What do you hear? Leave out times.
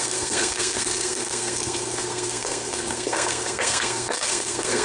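Browned ground meat sizzling faintly in a heavy pot while a spoon stirs and scrapes it, with scattered clicks and knocks of the utensil against the pot and a steel bowl as the meat is scooped out.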